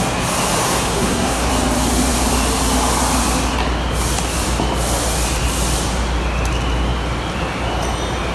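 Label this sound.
machinery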